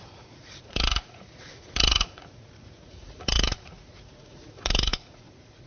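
Ratchet wrench being worked back and forth on the oil filter housing bolts: five short bursts of rapid pawl clicking, about one to one and a half seconds apart.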